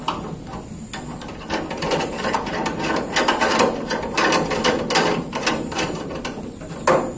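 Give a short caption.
Irregular metal clinks, taps and scraping as a steel pipe with a nut is handled and slid into the tube holder of a welded steel stove stand.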